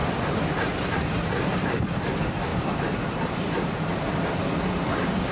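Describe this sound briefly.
Lancashire & Yorkshire Railway Barton Wright 0-6-0 steam locomotive working a train of vintage carriages away from the platform: a steady hiss of steam over the rumble of wheels on the rails.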